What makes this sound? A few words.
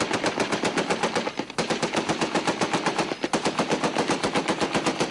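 machine gun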